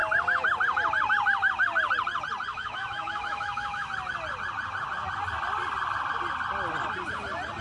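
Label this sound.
siren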